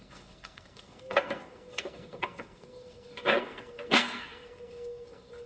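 Scattered metal clinks and knocks of a wrench and bolts on the lower engine mount (torque rod) of a Smart Fortwo 451 as it is bolted up by hand. There are about five sharp strikes between a half and four seconds in, the loudest near the middle.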